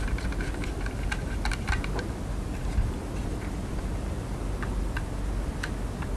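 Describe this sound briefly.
Small screwdriver driving screws into the plastic casing of a DJI Mavic Air remote controller.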